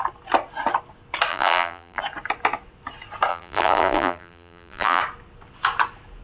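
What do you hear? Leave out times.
A hard plastic toy dump truck being handled and turned over a plastic basket of toys, its parts and the basket clattering and knocking in irregular bursts.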